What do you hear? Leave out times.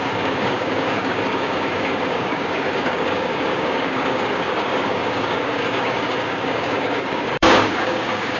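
Corn sheller running, a steady mechanical drone and rattle with a held tone.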